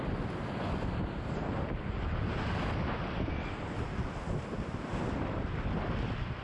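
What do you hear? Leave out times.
Loud rushing whitewater rapids churning around a kayak, with wind buffeting the microphone.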